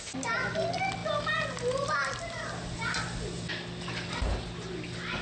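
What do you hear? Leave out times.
Children's voices, talking and playing.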